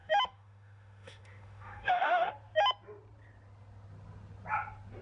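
Tinny, thin voices answering through a handheld kids' walkie-talkie's speaker in two short transmissions. Each one ends in a brief beep. A fainter burst comes near the end.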